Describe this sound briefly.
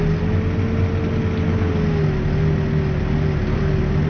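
New Holland backhoe loader's diesel engine running steadily as the boom and bucket work a footing trench, with a whine that wavers slightly up and down in pitch.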